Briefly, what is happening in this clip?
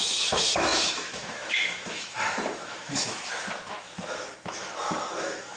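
Two boxers sparring: gloves smacking on gloves and bodies in quick irregular strikes, with sharp hissing breaths.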